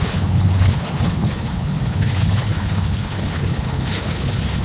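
Steady low rumbling background noise with an even hiss and a few faint ticks.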